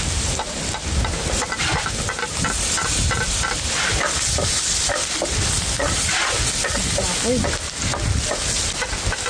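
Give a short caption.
Food sizzling and frying in a hot pan while it is stirred, with frequent clicks and scrapes of the utensil against the pan.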